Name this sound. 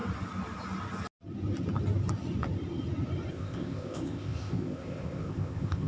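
rumble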